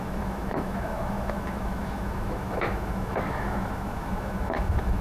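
A handful of short, sharp clicks at irregular intervals as wiring connectors are plugged in and switches are worked on an electric scooter's handlebar. No steady buzzer tone is heard.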